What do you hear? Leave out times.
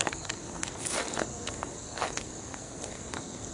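Steady high-pitched insect chorus of crickets or katydids trilling in the woods, with scattered footsteps and sharp knocks on a dirt trail.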